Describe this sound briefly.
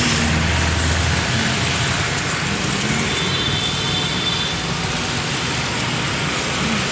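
YDM4 metre-gauge diesel locomotive idling with a steady low engine rumble.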